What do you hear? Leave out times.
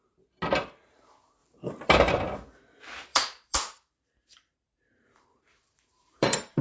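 Knocks, clatters and clinks of tools and a wooden handle blank being picked up and handled on a workbench, in four short groups with pauses between them.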